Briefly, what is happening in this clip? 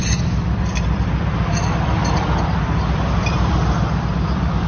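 Steady low engine drone heard from inside a moving vehicle.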